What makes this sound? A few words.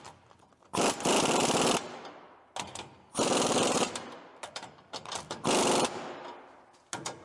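impact wrench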